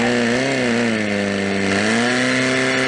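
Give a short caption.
Portable fire-pump engine running at high revs under load as it drives water to the hoses.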